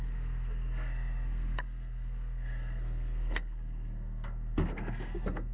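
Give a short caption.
Pickup truck engine idling steadily.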